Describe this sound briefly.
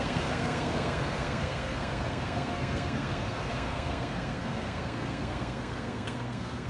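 Blower door fan running steadily, pulling air out through the door frame to put the house under negative pressure: a low hum under a rush of air, growing gradually fainter.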